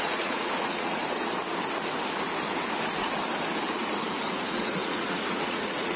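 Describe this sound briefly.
Shallow stream rushing and splashing over rocks and small cascades: a steady, loud water noise.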